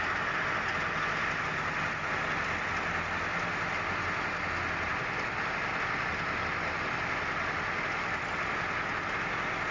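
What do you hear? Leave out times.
Large diesel engine of heavy mining equipment running steadily at close range, a constant loud drone with a deep low note underneath.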